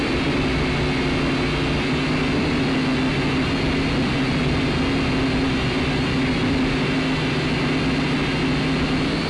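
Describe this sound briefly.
Drone's rotors and motors whirring steadily in flight, loud and close because the drone's own onboard camera microphone picks them up; the pitch wavers slightly as the drone manoeuvres.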